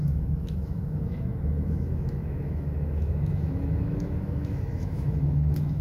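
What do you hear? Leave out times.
Steady low mechanical hum, with a few faint small clicks from handling small parts.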